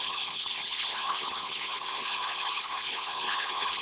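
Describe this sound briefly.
Stick-welding arc of a 3/32-inch E6010 electrode at 65–70 amps, running a keyhole root pass on 2-inch Schedule 80 pipe: a steady hiss and sizzle.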